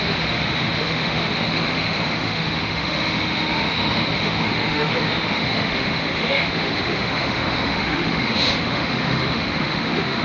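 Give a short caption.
Dump truck engine running close by, a steady rumble throughout.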